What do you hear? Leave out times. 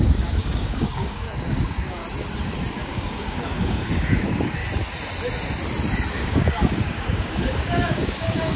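Outdoor street ambience.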